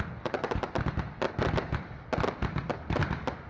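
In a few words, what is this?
fireworks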